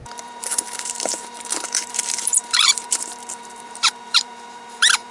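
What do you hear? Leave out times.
Scissors snipping and plastic packaging crinkling as a vacuum-sealed pack of sliced country ham is cut open.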